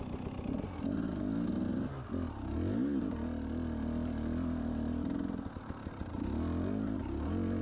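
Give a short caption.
Trail motorcycle engine running under changing throttle.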